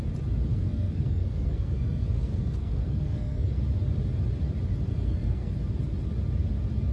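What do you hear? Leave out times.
Cabin noise inside an Embraer E175 regional jet descending on approach: a steady low rumble of airflow and the GE CF34 turbofan engines, with a faint steady engine whine above it.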